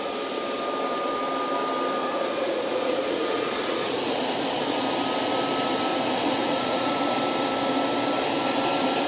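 DIY fluid-bed coffee roaster running: a steady rush of air through the glass roasting chamber, with a thin steady whine that steps slightly higher about four seconds in.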